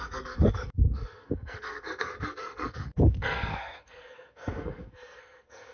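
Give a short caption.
Quick, repeated breaths of a person hurrying with a handheld phone, mixed with handling noise.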